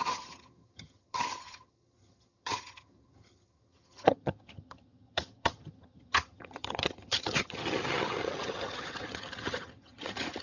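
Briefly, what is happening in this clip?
Small pieces of dry cat food spooned from a plastic tub into a glass bowl on a kitchen scale: quick clicks and clinks of the pieces and the plastic scoop against the glass, broken by short pauses.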